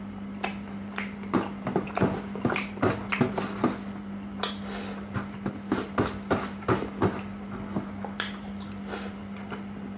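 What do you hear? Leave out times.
Close-up chewing and mouth clicks of a person eating chicken and rice by hand, in two stretches.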